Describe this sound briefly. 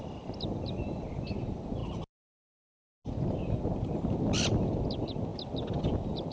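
Steady low rumble of wind on an outdoor nest microphone, with short high bird chirps in quick groups of two to four.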